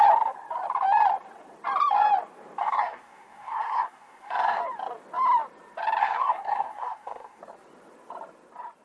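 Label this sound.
crane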